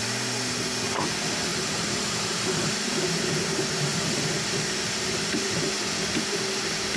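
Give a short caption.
Creality FDM 3D printer running a print.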